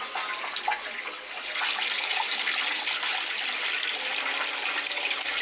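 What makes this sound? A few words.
rain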